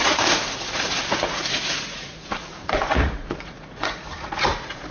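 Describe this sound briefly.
Plastic-wrapped Panini Status basketball card packs crinkling and clattering as they are taken out of the cardboard hobby box and set down on a table, with scattered taps and clicks.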